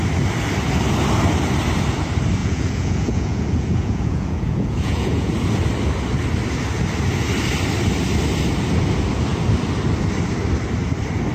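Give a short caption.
Small ocean waves breaking and washing up a sandy beach, the hiss of the wash swelling and fading several times, under a steady low rumble of wind buffeting the microphone.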